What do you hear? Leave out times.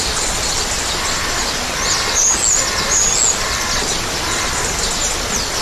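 Creek water running steadily.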